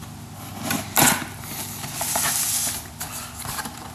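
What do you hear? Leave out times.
Cardboard box being handled and turned on a tabletop: two knocks.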